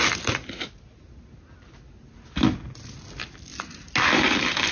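Jewelry and its packaging being handled: crinkling rustles at the start and again near the end, with one small sharp clink about two and a half seconds in, as a piece is set down.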